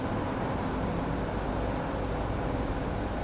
Boskapel, Buggenhout, België - Boskapel
[Zoom H4n Pro] Sound from inside the Boskapel, almost complete silence